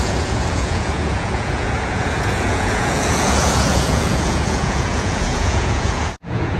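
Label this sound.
traffic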